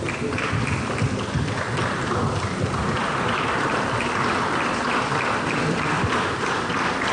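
Audience applauding, a dense patter of many hands clapping that swells about two and a half seconds in.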